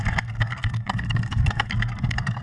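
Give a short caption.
Mountain bike descending a fast dirt downhill trail, heard from an onboard camera: a steady rush of wind and tyre noise with constant rattling and knocking over the bumps.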